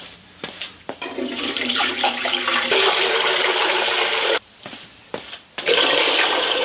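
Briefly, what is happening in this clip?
Water being poured from a container into a welded steel oil pan in four separate pours, splashing onto the pan's bottom. The pan is being filled with a measured 6 quarts to find the dipstick's full mark.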